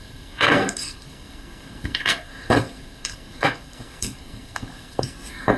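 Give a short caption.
Meccano Junior plastic strips, nuts and bolts clicking and knocking as they are handled and screwed together with a plastic screwdriver. Scattered clicks.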